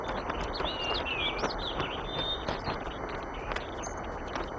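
Small birds chirping and twittering over a steady low outdoor hiss, with scattered faint ticks and taps.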